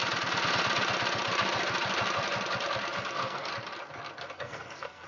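Dongfeng single-cylinder diesel engine running with a rapid, even knock, then slowing and fading away from about three seconds in as it winds down. The owner reads the engine as burning oil from its white exhaust smoke.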